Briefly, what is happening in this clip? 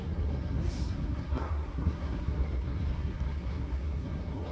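Hankyu Kobe Line train running, heard from inside the passenger car: a steady low rumble of wheels and running gear.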